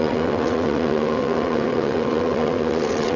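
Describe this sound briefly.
Tracked skid steer's diesel engine running steadily at constant throttle while its hydraulic tree shear sections a downed tree trunk, with a handful of brief sharp cracks as the blade snips through the wood.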